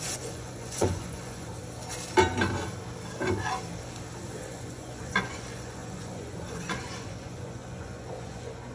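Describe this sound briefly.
Slotted metal spatula scraping and tapping against a frying pan while turning a chapati: a scattering of short scrapes and clicks.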